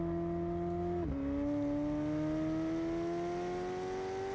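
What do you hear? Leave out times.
McLaren 750S twin-turbocharged 4.0-litre V8 running under way, loud throughout. Its pitch swells and falls, jumping suddenly several times as the gearbox changes gear.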